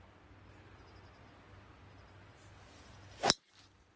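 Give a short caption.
A golf driver strikes a ball off the tee.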